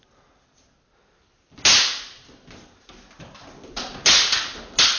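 Wooden practice swords striking each other in sparring: one sharp clack about two seconds in, then a quick run of three clacks a second or so before the end.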